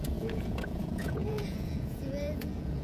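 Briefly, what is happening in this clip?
Car cabin noise while driving: a steady low engine and road rumble heard from inside the car.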